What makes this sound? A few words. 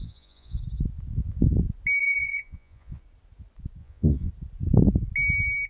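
beeper collar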